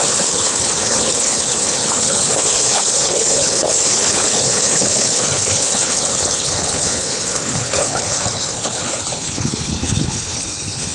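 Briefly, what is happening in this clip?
Oysters, onion, potato and tomato sizzling in oil in a frying pan, with the scrape and tap of a metal spatula stirring them.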